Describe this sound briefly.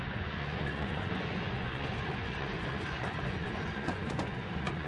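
Steam locomotive and train running on rails.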